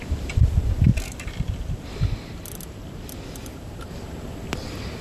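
Fishing reel clicking and ratcheting with the line hooked, plus a few dull knocks about half a second and a second in.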